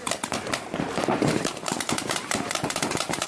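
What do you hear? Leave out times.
Paintball markers firing.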